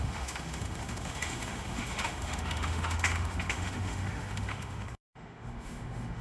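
Engine hoist rolling across asphalt with a transfer case hanging from its chain: casters rumbling and small clinks and rattles from the chain and load, over a steady low hum. The sound drops out completely for a moment about four and a half seconds in.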